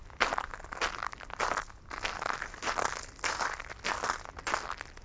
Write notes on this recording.
Walking in the black ice, inside the Hayeffes school. It's particularly frozen and dangerous in this village where slopes are everywhere !